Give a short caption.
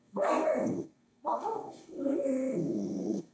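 A puppy "talking": a string of about eight drawn-out, howl-like vocalizations whose pitch bends up and down.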